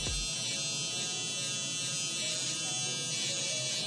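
Small electric T-blade hair trimmer buzzing steadily while it cuts stubble along the beard neckline under the jaw. It stops abruptly near the end.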